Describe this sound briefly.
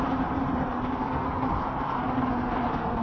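Steady vehicle and street-traffic noise: a continuous rumble with a faint steady hum in it, with no single event standing out.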